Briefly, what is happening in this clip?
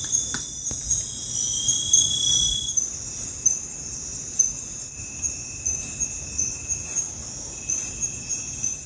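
Night-time forest crickets chirping in a steady, pulsing high chorus, with a few faint clicks and knocks.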